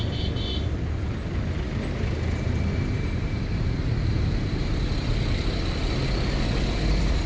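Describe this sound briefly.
Steady rumble of a scooter ride in dense heavy traffic.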